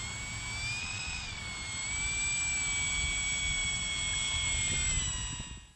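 Radio-controlled model airplane's motor and propeller whining at a steady high pitch that drifts slightly up and down, with wind rush over the onboard camera. The sound drops away near the end.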